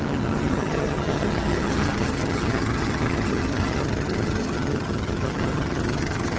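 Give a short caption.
Husqvarna snowblower's petrol engine running steadily.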